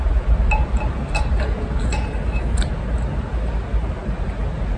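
A few faint metallic ticks and clicks as a thin bent steel rod is worked down through the anchor hole of a lift column's steel base plate, tapping against the plate and concrete while probing the slab's thickness, over a low steady hum.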